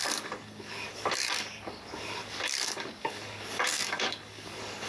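Spanner turning the nut on a long bolt used as a press, four short rasping strokes about a second and a quarter apart, as it draws the new lower outer race of the steering-head bearing into the motorcycle frame.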